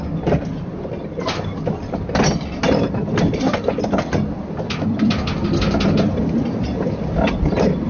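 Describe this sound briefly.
Wheels of a narrow-gauge battery-electric locomotive and four-wheeled wagon rolling along the rails, a steady rumble with frequent sharp clicks from rail joints and the points.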